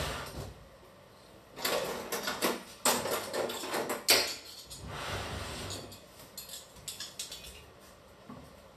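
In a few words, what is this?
dishes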